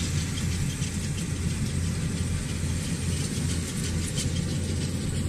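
Rice combine harvester's engine running with a steady low drone.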